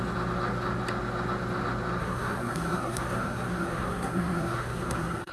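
Steady room hum with several even tones and a few faint ticks. It dips out briefly near the end.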